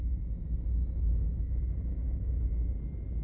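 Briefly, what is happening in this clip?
Rockets in flight: a steady, loud, low rumble with a thin high whistle held over it.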